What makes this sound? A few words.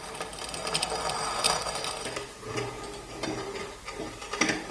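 clicks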